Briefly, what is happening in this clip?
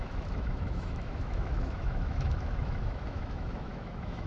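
Steady low rumble of a small fishing boat at sea.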